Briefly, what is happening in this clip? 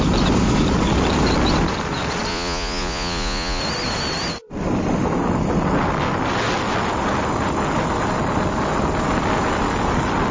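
Wind rushing over the microphone, with engine and road noise, from a moving motorcycle. It is loud and steady.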